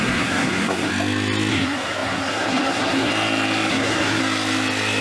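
Dirt bike engine running at a fairly steady throttle as the rider rides by and pulls a wheelie, its note shifting a little about two seconds in.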